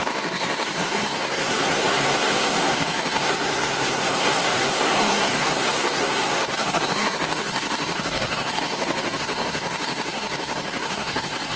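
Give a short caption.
Mazda B3000's 3.0-litre V6 idling in gear under load with a skipping misfire, while plug wires are shorted out one cylinder at a time. The lean-running miss is one the mechanic later thinks comes from plug wires put on out of firing order.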